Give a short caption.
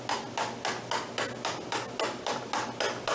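Hammer tapping on the metal rivet lacing of a round-baler belt splice: one sharp strike.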